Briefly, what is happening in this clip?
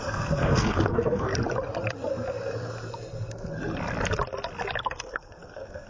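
Scuba diver breathing through a regulator underwater.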